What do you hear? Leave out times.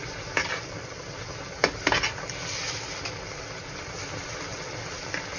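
Instant jjajang noodles being stirred in a pot, with a steady cooking hiss and a utensil clicking sharply against the pot now and then.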